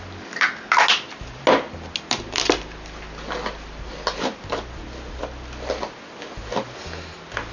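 Hairbrush strokes through long hair, a series of short soft brushing sounds. A few louder rustles and one sharp click in the first couple of seconds.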